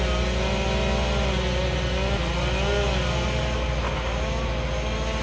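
Bucket truck's engine running steadily, a deep rumble with a whine on top whose pitch drifts slowly up and down.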